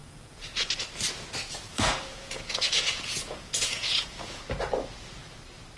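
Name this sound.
paper cards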